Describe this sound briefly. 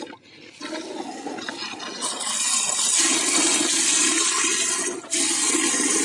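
Buffalo milk jets from hand milking hitting the milk in a steel bucket.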